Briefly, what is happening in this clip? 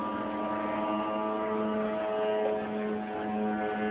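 Giant-scale radio-controlled aerobatic airplane's gasoline engine running steadily, its pitch drifting slowly up and down.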